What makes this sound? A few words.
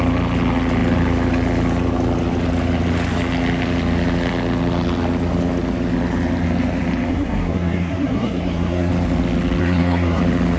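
speedboat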